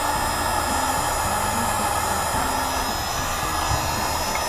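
Wagner paint-stripper heat gun running steadily, its fan giving a continuous blowing hiss as it heats Monokote covering film.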